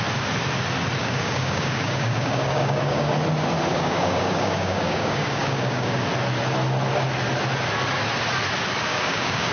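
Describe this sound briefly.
Busy city road traffic: a steady mix of car, bus and truck engines running and passing.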